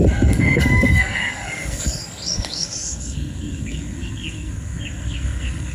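A drawn-out bird call about a second and a half long, falling in pitch at the end. It is followed by a run of short, quick chirps from small birds.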